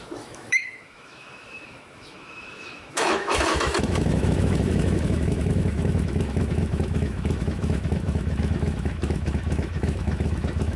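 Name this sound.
motorcycle exhaust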